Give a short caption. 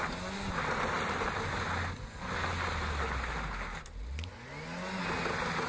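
Škoda pickup's 1.3-litre four-cylinder petrol engine held at high revs during a burnout, with a tyre spinning on the ground in a loud hiss.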